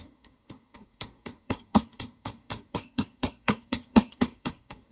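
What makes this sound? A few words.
mandrel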